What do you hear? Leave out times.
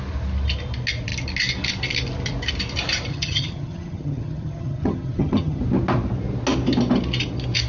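Irregular clicks, knocks and clatter of toilet cistern flush parts being handled and fitted inside the cistern, coming in clusters with short pauses between them.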